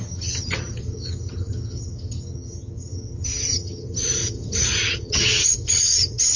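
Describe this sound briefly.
Swiftlet chick in its nest calling.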